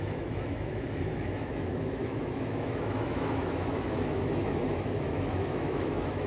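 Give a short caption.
A field of dirt late model race cars with 604 crate V8 engines running together around the track, a steady, dense, loud engine noise with no breaks.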